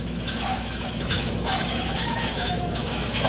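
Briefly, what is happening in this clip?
Irregular light metallic clinking and clattering, many small knocks scattered through the whole stretch, over a steady low hum.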